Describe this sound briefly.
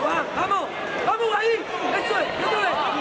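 Spectators shouting and calling out, many voices overlapping.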